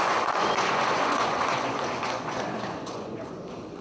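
Audience applauding, loudest at first and dying away over the few seconds.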